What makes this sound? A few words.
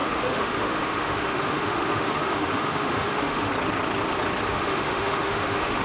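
fire engine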